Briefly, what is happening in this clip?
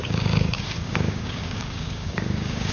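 Domestic cat purring softly while being brushed, the purr swelling and fading with each breath.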